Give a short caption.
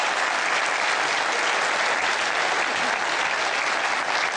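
Audience applauding: a dense, steady clapping from a large crowd in a hall.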